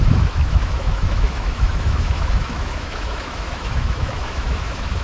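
Wind buffeting the microphone in uneven gusts, over a steady rushing hiss of running water from a creek.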